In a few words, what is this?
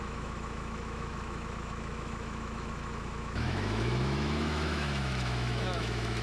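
car engine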